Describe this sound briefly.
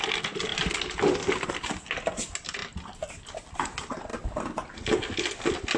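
Alaskan malamutes eating dry kibble from plastic slow-feeder bowls: a dense, irregular run of crunches and clicks as they chew and nose the pellets against the bowl's ridges.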